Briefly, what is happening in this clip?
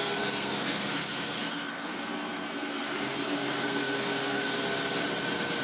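Industrial gear-machining noise.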